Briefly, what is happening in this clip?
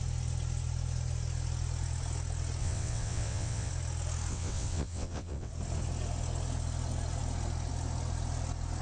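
Single-engine light aircraft's piston engine and propeller running steadily at low taxi power, heard inside the cabin.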